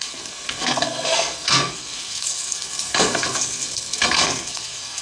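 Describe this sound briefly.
Breadcrumb-coated tilapia fillet sizzling in hot olive oil in a skillet.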